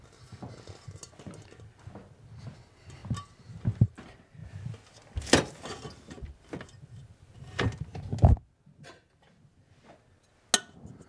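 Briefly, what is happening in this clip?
Stainless steel pot being scraped out with a spoon.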